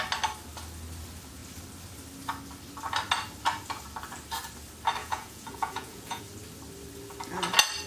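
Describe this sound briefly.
A small cast iron mini stove being handled while its door is worked open by hand.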